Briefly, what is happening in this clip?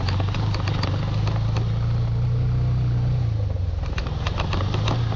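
Motorcycle engine running, its pitch rising and falling as the throttle changes, with a few abrupt jumps in the sound.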